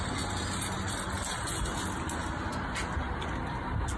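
Steady low rumble and hiss of outdoor background noise, with a few faint clicks.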